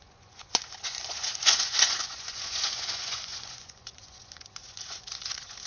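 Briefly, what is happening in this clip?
Bubble-wrap packaging crinkling and rustling as it is handled and opened, in uneven swells with several sharp clicks scattered through it.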